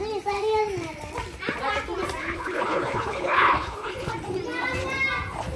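Several children chattering and calling out at play, their voices overlapping.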